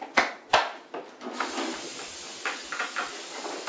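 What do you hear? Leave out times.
Metal baking sheets and pans knocking and clattering on a countertop.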